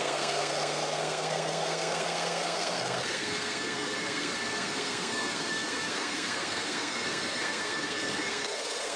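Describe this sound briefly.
Su-57 fighter's jet engines running on the ground at low power: a steady rushing noise with a high whine on top.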